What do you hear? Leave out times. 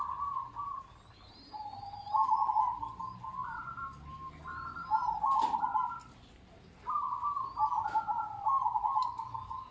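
Zebra dove (merbok) cooing.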